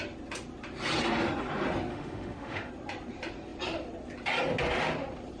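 Kitchen handling clatter: scattered clicks and knocks as metal baking pans are handled and set down on an electric stovetop. The loudest is a heavy clunk with a scrape about four and a half seconds in.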